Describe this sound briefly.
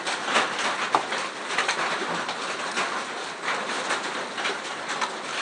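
Hailstorm.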